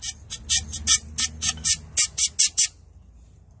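Can of compressed air sprayed through its straw in about a dozen short hissing puffs, four or five a second, stopping about three seconds in, blowing particles out of an outboard trim ram's bolt sockets.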